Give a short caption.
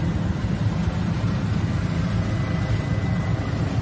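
Aircraft engine droning steadily, heard from inside the cabin: a loud, even low hum that does not change.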